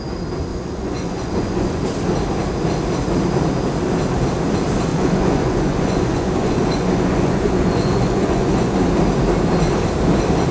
Trains and pigeons in Queens, New York.
NY, USA, 7 September 2010